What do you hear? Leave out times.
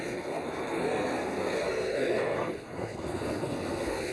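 Steady rushing noise of riding down a groomed ski slope, wind on the microphone mixed with the sliding of snow.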